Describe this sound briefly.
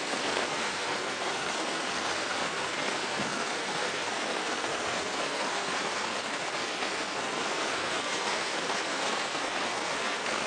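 Steady, even hiss like rushing water, with no speech: the background noise of the room and the recording.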